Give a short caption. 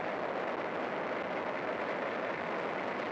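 Toyota Corolla Levin race car's engine at high revs, heard from inside the cabin.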